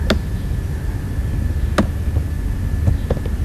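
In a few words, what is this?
computer mouse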